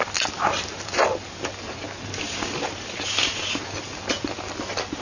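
Close-up chewing of a chewy black sesame pretzel-style bun, with wet mouth clicks and smacks every second or so.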